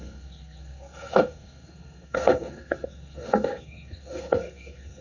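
Kitchen knife chopping peeled sponge gourd (patola) into chunks, each stroke cutting through the soft flesh and knocking on a plastic chopping board. There are about five sharp chops, roughly one a second, starting about a second in.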